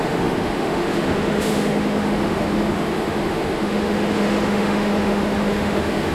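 Steady low mechanical hum with several held low tones and a faint hiss.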